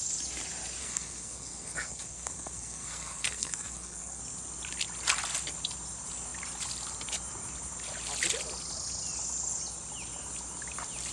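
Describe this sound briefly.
Riverside outdoor ambience: a steady low hum with scattered small knocks and clicks.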